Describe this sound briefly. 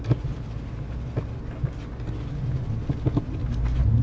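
Small scattered clicks and ticks of a precision screwdriver working out the tiny screws of a smartphone's internal plastic plates, over a faint low hum.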